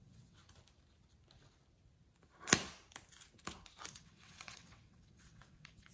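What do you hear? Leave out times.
Plastic piping bags crinkling and rustling as they are squeezed and emptied, with foam beads crackling out of them, in stretches with quieter gaps.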